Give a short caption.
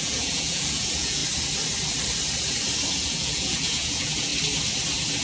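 Kitchen sink faucet running in a steady hiss while hands are washed under the stream.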